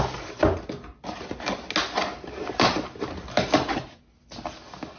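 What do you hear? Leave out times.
Hands unboxing packages: rustling and crinkling of packaging and tape tearing off a cardboard shipping box, with many short clicks and knocks as the boxes and items are handled.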